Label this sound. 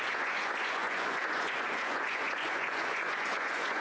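applause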